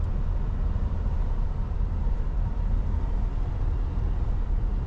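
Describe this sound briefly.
Mercedes-Benz Actros truck driving, its diesel engine and road noise a steady rumble inside the cab.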